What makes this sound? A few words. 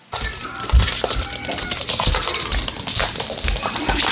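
object on floor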